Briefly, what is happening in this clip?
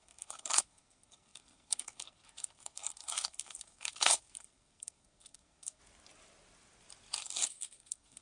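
Pulled grama (Bermuda grass) and weeds rustling, tearing and crunching in irregular bursts.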